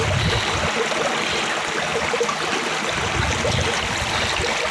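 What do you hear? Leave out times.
Small woodland creek flowing and spilling over a low riffle of rocks: a steady rushing babble of water.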